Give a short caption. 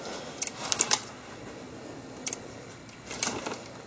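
Irregular light clicks and taps, a few close together at times, with soft rustling between them.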